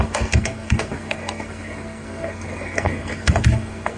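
Keystrokes on a computer keyboard: a run of quick taps in the first second, a lull, then another short burst of taps near the end.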